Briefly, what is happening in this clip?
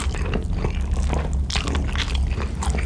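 Close-miked eating sounds: a person chewing and crunching soy-marinated raw shrimp with rice wrapped in roasted laver, with many small wet mouth clicks and smacks throughout.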